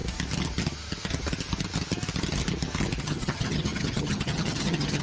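Aerosol insecticide spraying into a plywood tunnel where a firework is throwing sparks: a steady crackling hiss. After about three and a half seconds a low rumble grows as the spray begins to catch fire.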